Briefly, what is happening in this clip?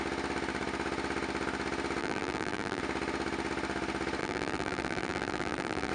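Kawasaki Ninja 300's parallel-twin engine idling through a Leo Vince Corsa GP aftermarket exhaust, loud and steady with no revving.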